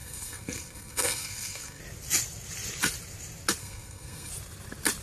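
Sharp chops of a hand blade cutting through napier grass stalks at the base: about five irregular strokes, the loudest about four and a half seconds in.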